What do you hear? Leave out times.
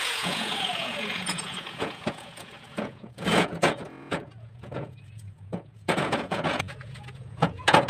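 An angle grinder winds down after cutting steel square tubing.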